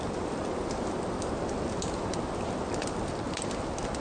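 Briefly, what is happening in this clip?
Wood campfire burning faintly.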